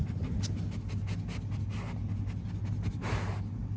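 Cocker spaniel puppies shuffling on fleece bedding: soft scratching and rustling of paws and bodies on the blanket, in short scratchy ticks, with a louder brief rustle a little after three seconds in.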